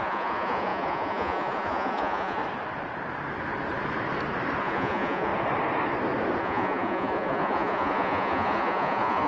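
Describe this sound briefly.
Boeing 737-800's CFM56 jet engines landing.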